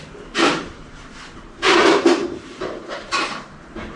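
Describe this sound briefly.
Tools and small parts being handled on a workbench: several separate clunks and rustles.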